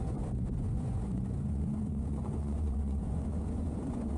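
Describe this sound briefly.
A motorboat under way: its engine runs steadily, with wind rushing over the microphone and water hissing along the hull.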